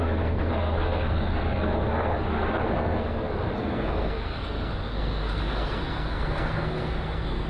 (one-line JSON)
{"title": "尖豐公路, Sanyi Township, Miaoli County - At the corner of the road", "date": "2017-02-16 11:45:00", "description": "At the corner of the road, Traffic sound, Helicopter flying through", "latitude": "24.42", "longitude": "120.77", "altitude": "263", "timezone": "GMT+1"}